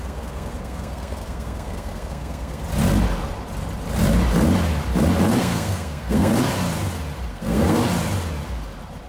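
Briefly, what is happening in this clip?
2110cc air-cooled VW flat-four with dual 44mm Weber carburetors and a stainless sidewinder exhaust, revved by hand at the throttle linkage: a run of quick throttle blips.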